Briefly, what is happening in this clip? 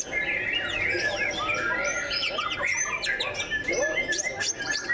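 White-rumped shama (murai batu) singing continuously: a long, varied run of rapid whistles, sweeping notes and chattering calls, with other caged songbirds calling at the same time.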